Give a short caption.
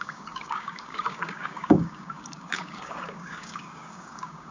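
A wooden canoe being paddled: paddle strokes, drips and water lapping.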